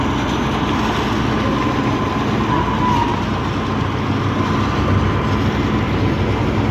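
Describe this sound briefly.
Concrete pump truck running steadily while pumping concrete out through its boom and end hose, a continuous heavy machine noise with a faint steady high whine.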